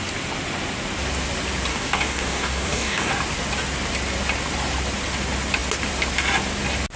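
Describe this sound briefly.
Steady hiss of rain and running water.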